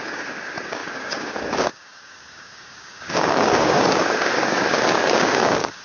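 Wind buffeting a helmet camera's microphone under an open parachute canopy: rough, crackling gusts that start and stop abruptly, one about two seconds long at the start, a longer one from about three seconds in, and another beginning right at the end.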